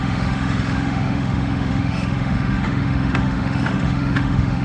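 Heavy diesel engine of a truck-mounted mobile crane running steadily, with a few light knocks in the second half.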